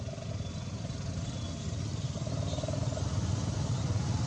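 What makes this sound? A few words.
rumble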